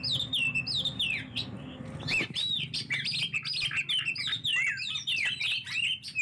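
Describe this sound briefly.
Greater green leafbird (cucak ijo) and oriental magpie-robin (kacer) singing non-stop, a loud, fast stream of varied whistles, chirps and squawky notes.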